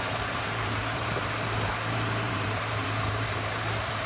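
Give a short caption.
Long-tail boat engine running steadily at cruising speed, a loud, even drone heard from aboard close to the engine.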